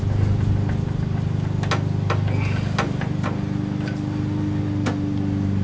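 Scattered light clicks and taps of a screwdriver and metal handle parts being handled while taking apart an outboard's control handle, about five sharp ticks spread through, over a steady low hum.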